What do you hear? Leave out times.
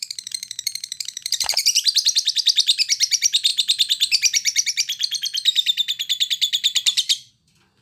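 A lovebird's ngekek.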